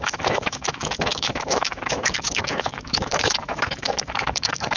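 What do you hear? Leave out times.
Close-miked chewing and mouth smacking of someone eating sauced fried chicken and stir-fried noodles by hand: a dense, uneven run of wet smacks and clicks.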